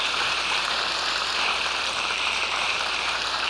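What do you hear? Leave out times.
Audience applauding, slowly tapering off.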